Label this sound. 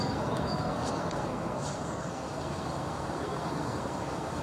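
footsteps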